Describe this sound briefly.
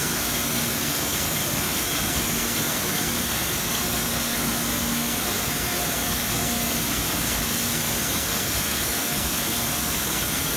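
Muratec 802HR automatic cone winder and mill machinery running: a loud, steady hiss of air and machine noise.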